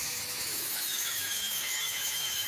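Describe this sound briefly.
An angle grinder runs and grinds a heavy-wall steel pipe, its whine sagging and recovering as the disc bites. Before it starts there are a couple of light knocks.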